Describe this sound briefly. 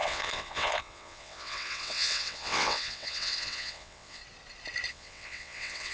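Close rustling and crackling of dry reed stems and handling noises as a fishing rod and line are handled.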